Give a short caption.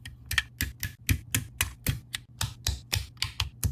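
Plastic LEGO pieces clicking and snapping as they are pressed together.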